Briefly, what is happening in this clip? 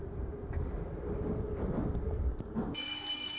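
Metro train pulling out of a station, heard from inside the carriage.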